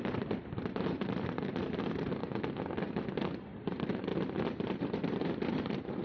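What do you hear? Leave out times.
Aerial fireworks going off in a rapid, unbroken stream of bangs and crackles.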